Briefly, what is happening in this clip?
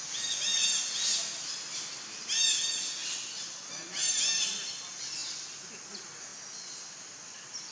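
A bird calling repeatedly in short, arching, high notes, about five clusters, over a steady background hiss of forest ambience.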